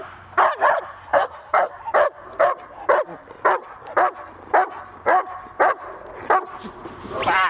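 White shepherd dog barking repeatedly at about two barks a second at a helper holding a bite sleeve. This is protection-sport bark training: the dog barks to win the sleeve.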